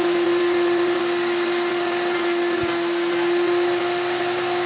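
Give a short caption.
Woodworking power tool, a band saw or planer, running steadily at a constant pitch.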